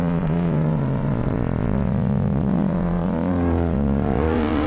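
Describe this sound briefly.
Yamaha MT-07 parallel-twin engine through a full Akrapovic exhaust, riding through bends.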